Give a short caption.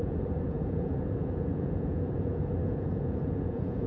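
Steady cabin roar of an Airbus A320neo in flight, from its CFM LEAP-1A turbofans and the airflow, heard at a window seat over the wing.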